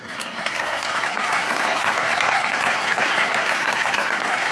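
Audience applauding: the clapping swells over the first second, then holds steady and full.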